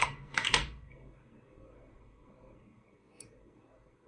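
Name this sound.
computer keyboard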